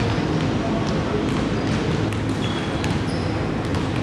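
Basketball bounced on a hardwood gym floor at the free-throw line, a few separate bounces over steady background noise in the gym.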